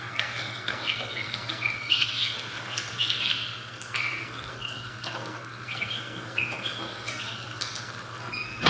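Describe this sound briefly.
A brood of young game-bird chicks (guinea keets, pheasants and prairie chickens) peeping, with many short, high chirps overlapping over a steady low hum.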